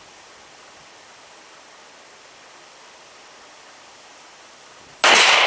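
A single shot from a .380 Auto pistol about four and a half seconds in, a sharp crack that dies away in a short echo; before it only faint outdoor background.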